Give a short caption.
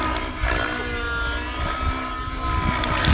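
Radio-controlled helicopter flying 3D aerobatics, its motor and rotor whine swinging up and down in pitch as it manoeuvres.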